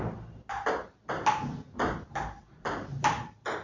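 Table tennis rally: the ball clicks sharply off the table and the paddles, about a dozen hits coming in quick pairs, a bounce then a stroke.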